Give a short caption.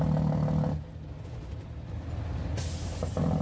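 Cummins L10 diesel of an International truck heard from inside the cab while driving.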